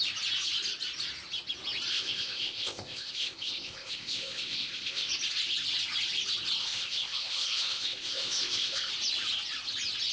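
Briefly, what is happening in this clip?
Many small birds chirping and chattering at once in a dense, continuous chorus.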